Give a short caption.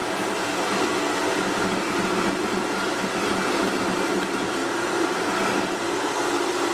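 Vitamix blender running at speed, blending a thick smoothie of greens and frozen fruit.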